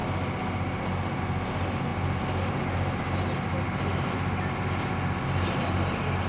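Motorboat engine running steadily under way, a low even drone, over the rushing of water along the hull.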